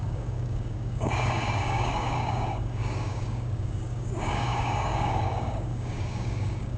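A person's slow, deep yoga breathing close to the microphone: a long rushing breath about every three seconds, with fainter breaths between, while holding a pose. A steady low hum runs underneath.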